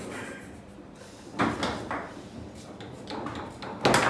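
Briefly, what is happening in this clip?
Foosball table in play: a series of sharp knocks and bangs as the ball is struck by the figures and the rods hit the table.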